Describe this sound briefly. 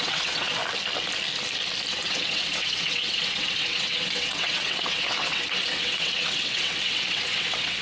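Melted butter sizzling steadily in a frying pan while starch is stirred into it with a spatula, cooking a roux to thicken soup.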